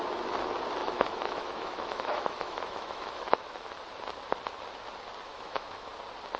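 Crackle and hiss of an old recording: a steady hiss scattered with irregular pops and clicks, a few of them sharper, as on a worn vintage film soundtrack.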